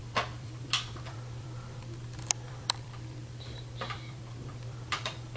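Scattered light clicks and taps of small plastic toys being handled: a toy hairbrush and a Littlest Pet Shop figure knocking against a plastic playset, a few seconds apart. A steady low hum runs underneath.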